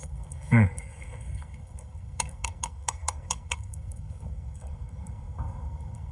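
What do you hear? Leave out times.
A metal spoon clicking and scraping against a Pathfinder stainless steel camp cup while eating, in three short runs of light clicks, over a low steady rumble.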